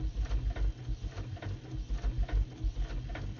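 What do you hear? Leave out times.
Printing-press machinery running, its sounds repeated and layered into an experimental composition: fast, even mechanical strokes over a heavy pulsing low thump.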